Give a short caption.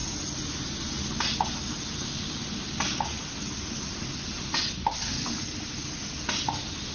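Automatic spray painting machine's air spray gun hissing steadily as it sprays paint onto cabinet door panels.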